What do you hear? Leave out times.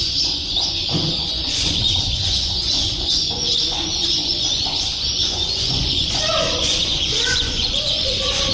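A large brood of ducklings peeping all together: a dense, continuous chatter of many high, overlapping cheeps.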